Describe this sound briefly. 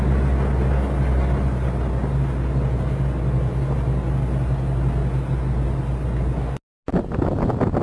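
A fishing boat's engine running at speed, a steady low hum over the rush of water from the hull.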